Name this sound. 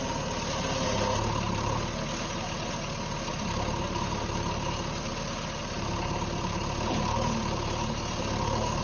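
truck engine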